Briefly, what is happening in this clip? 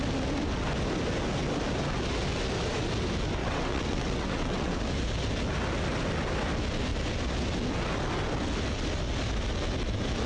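Heavy wind noise over a helmet-mounted camera's microphone as a Honda NC700X parallel-twin motorcycle runs at highway speed, with the engine underneath.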